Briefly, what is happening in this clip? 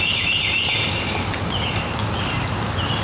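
A songbird singing.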